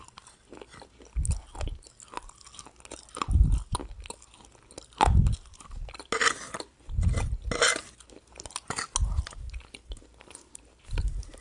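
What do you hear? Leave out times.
Close-miked chewing and crunching of dahi papdi chaat, crisp papdi in yogurt and chutney.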